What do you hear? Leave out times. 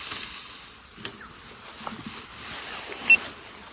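African elephants feeding close by, their trunks and feet tearing and rustling dry grass, with several sharp snaps as roots and branches are pulled up and broken.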